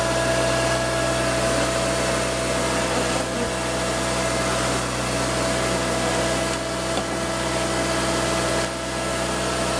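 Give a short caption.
Bee vacuum running steadily with a constant whine, sucking honeybees off the comb through its hose.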